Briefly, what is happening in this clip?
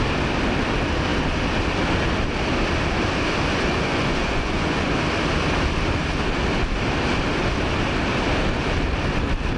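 Steady, loud wind rush and buffeting on the microphone of a camera riding on an Art-Tech Diamond 2500 radio-controlled glider in flight.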